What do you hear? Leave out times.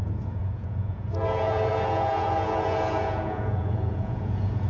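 Norfolk Southern diesel freight locomotives blowing their multi-note horn at a road crossing.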